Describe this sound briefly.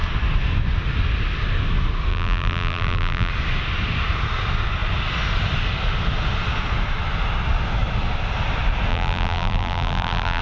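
Airliner engines running at a steady level, with strong wind rumbling on the microphone.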